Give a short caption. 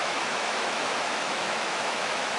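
Mountain river water rushing steadily over stony rapids, with a waterfall close by: an even, unbroken hiss.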